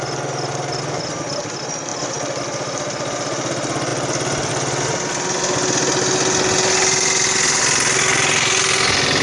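Small motor-vehicle engine running steadily, growing louder past the middle as a rushing hiss builds and peaks near the end.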